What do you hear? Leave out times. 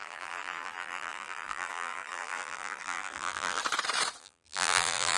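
Remote-control car with screw-studded tires driving over packed snow and ice: a fast, dense rattling whir of motor, gears and tires.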